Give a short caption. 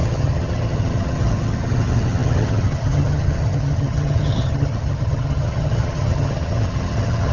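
Harley-Davidson Low Rider S (FXLRS) V-twin engine running steadily with a deep low note, its pitch shifting slightly now and then.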